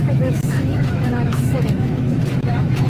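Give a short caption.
Steady low hum of an airliner cabin, with people's voices talking over it.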